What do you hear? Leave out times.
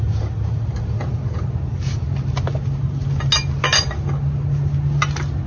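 Steel lug wrench clinking and scraping on the lug nuts and alloy wheel as the front wheel's nuts are tightened by hand: scattered sharp metal clicks.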